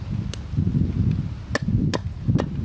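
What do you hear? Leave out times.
Kitchen knife chopping on a round wooden chopping board: about a dozen sharp, irregularly spaced strikes over a low rumbling background.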